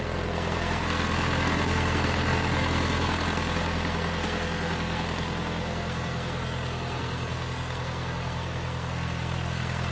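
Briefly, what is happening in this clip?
Mitsubishi MTX24 compact tractor's diesel engine idling steadily.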